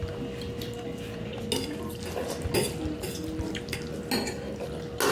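Metal forks clinking and scraping against ceramic plates and a bowl while spaghetti is twirled and eaten, a scatter of small clicks with two louder clinks near the end.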